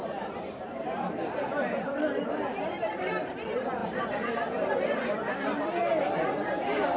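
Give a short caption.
Overlapping chatter of many people talking at once, a steady hubbub with no one voice standing out.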